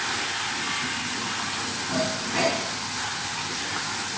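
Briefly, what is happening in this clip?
Squares of maida dough (shakkar pare) deep-frying in hot oil in a kadhai, with a steady sizzle. Occasional light clicks and taps come as they are stirred with a wooden spatula.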